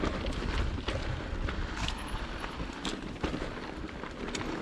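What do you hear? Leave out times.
Wind rumbling on an action camera's microphone, mixed with tyre noise and repeated rattling knocks from an electric mountain bike riding a rough trail.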